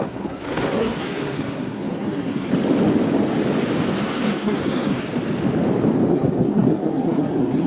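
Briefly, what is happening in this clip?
Wind buffeting the microphone over choppy river water, a steady rushing noise with no engine note.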